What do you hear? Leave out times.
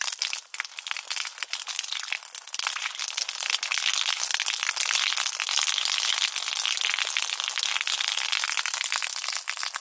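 Water splashing and spattering on concrete: a dense spray of many small droplet ticks.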